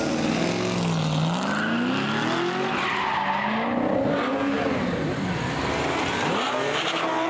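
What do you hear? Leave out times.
Supercharged V8 of a Cadillac CTS-V revving up and down hard with tyres squealing as the car power-slides.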